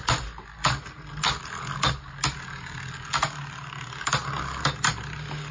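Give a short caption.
Two Beyblade Burst tops, Tornado Wyvron and a red Wyvron, spinning and clashing in battle.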